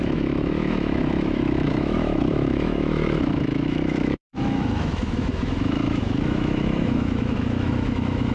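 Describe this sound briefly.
Dirt bike engine running on a rough dirt trail, heard from on the bike itself, its pitch rising and falling as the throttle opens and closes.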